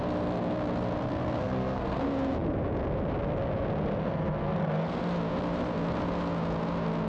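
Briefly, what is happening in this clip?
Big-block dirt modified race car's engine heard from the in-car camera, running hard at racing speed over dense road and wind noise.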